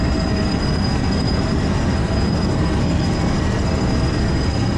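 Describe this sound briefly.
Helicopter in flight: the loud, steady drone of rotor and engine, with a constant high whine above it.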